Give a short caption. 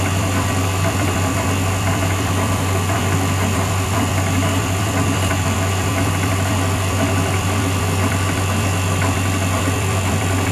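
LCD separator machine running with a steady low hum: its vacuum pump holds the screen down while the motor-driven steel cutting wire runs to slice the cover glass off the LCD.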